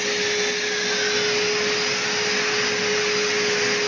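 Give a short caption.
Euroclean WDX2 wet-and-dry vacuum cleaner running with a steady motor tone while its wiper brush is pushed back and forth over a wet floor, sucking up water.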